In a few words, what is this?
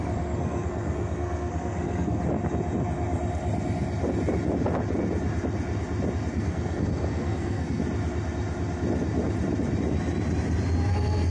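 diesel locomotive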